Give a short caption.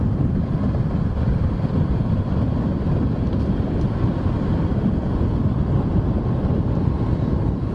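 Traffic noise heard from a moving motorbike: a steady low rumble of engine and road noise.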